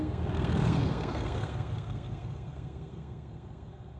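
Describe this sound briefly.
English Electric Class 37 diesel locomotive approaching and passing, its V12 diesel engine growling louder and louder.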